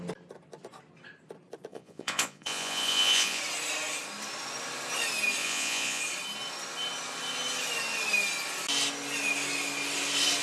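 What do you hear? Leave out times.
Pencil and marking tools scratching and rubbing on a pine board as lines are marked out. A few light clicks come first.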